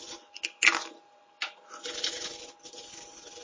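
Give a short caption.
A few small clicks and taps of tools being handled.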